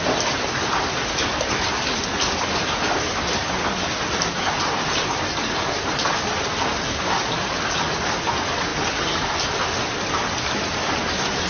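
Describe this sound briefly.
Steady rain falling, a dense even hiss with many small drop impacts ticking through it.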